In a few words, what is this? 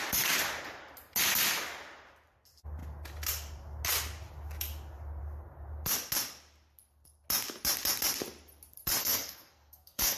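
gunfire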